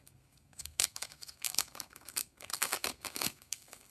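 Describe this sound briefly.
Glossy slime being squished, stretched and pressed by hand, giving sticky crackles and little pops in irregular bursts with quieter pauses between.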